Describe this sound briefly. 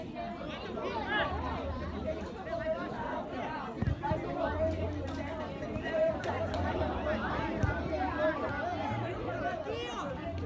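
Many voices of players and onlookers calling out over one another on a football pitch, with a few short knocks mixed in.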